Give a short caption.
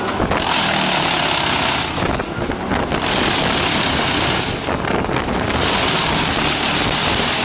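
Crane-fed, truck-mounted wood chipper running under load as it chips brush and branches. A loud, uneven noise that dips briefly a few times.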